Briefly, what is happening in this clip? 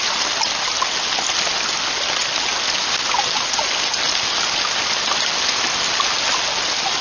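Heavy rain falling steadily on a camping tent roof: a continuous even hiss with many individual drops ticking sharply through it.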